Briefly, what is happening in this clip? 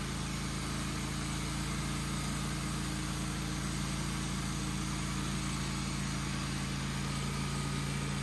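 Wood-Mizer portable band sawmill.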